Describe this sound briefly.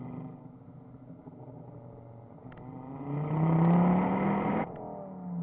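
Ford Focus ST 225's turbocharged 2.5-litre five-cylinder, heard at the exhaust tailpipe while driving.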